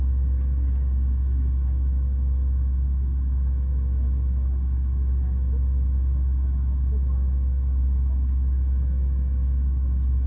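Steady cabin noise inside a Boeing 737 MAX 8 airliner on the ground: a strong, even low rumble with a constant mid-pitched hum above it.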